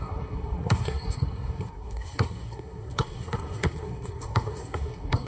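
Basketball bouncing on an outdoor hard court: a few separate bounces at first, then a steady dribble of about one bounce every three quarters of a second.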